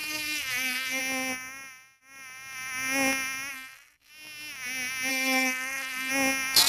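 Mosquito whining in flight: a thin, high buzz that wavers in pitch and swells and fades three times as it passes close and moves away. Near the end, a loud rushing noise breaks in over it.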